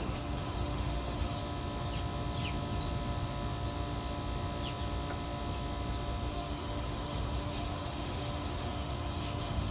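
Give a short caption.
Small birds chirping around a garden bird feeder: many short, downward-sliding high chirps at irregular intervals, over a steady background hum.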